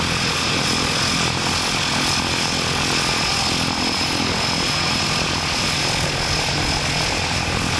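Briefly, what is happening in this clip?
Twin turboprop engines of a de Havilland Canada DHC-6 Twin Otter running as it taxis close by: a steady propeller drone with a constant high turbine whine.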